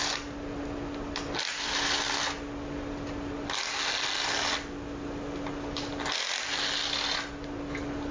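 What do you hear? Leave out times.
Cordless power driver with a 6 mm hex bit whirring steadily as it spins out the bolts on a 2.4 MultiAir cylinder head's valve-actuator housing.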